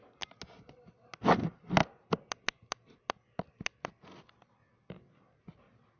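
Toothbrush scrubbing teeth in quick back-and-forth strokes, about five a second, with two louder rubs about a second and a half and two seconds in; the strokes fade out after about four and a half seconds.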